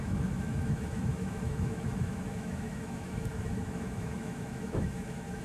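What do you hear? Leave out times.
Kintetsu 80000 series Hinotori electric train standing in the depot, its onboard equipment running with a steady hum and a few faint whining tones over a low rumble.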